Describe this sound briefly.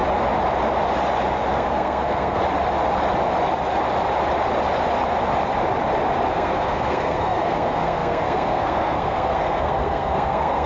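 Pickup truck engines running as the trucks drive through deep floodwater, over a steady rush of churned water.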